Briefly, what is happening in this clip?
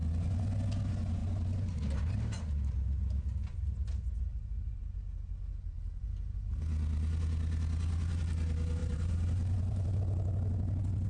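Lifted Dodge Ram pickup with a big-camshaft engine, driven off-road.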